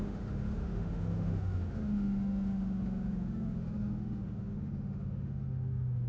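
Straight-piped 5.7-litre HEMI V8 exhaust of a 2021 Dodge Durango R/T, heard from inside the cabin while cruising. It holds a steady, deep drone whose pitch eases down slightly through the middle.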